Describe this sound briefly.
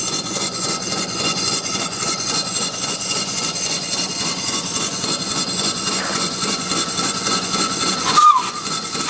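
Small single-cylinder vertical steam engine running steadily.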